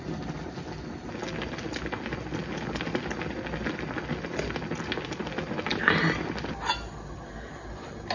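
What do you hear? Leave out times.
Shabu-shabu broth bubbling in a pot on a portable gas burner, a steady simmer.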